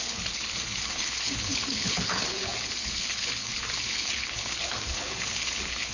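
Shrimp, vegetables and egg sizzling in a hot wok as they are stir-fried, with the spatula clicking against the pan now and then.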